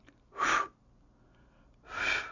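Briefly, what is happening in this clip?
A person blowing short puffs of air through pursed lips, as when blowing out candles.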